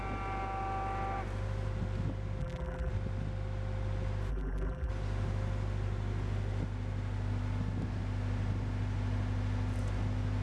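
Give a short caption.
Boart Longyear DB520 drill rig running steadily with a deep engine drone.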